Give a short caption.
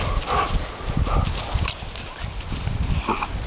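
Two dogs play-wrestling on grass: a few short dog vocalisations, with scuffling, clicks and knocks between them.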